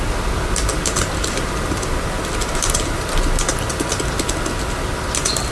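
Typing on a computer keyboard: irregular runs of quick key clicks with short pauses between them.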